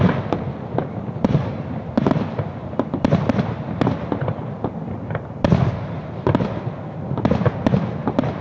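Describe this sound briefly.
Aerial fireworks display.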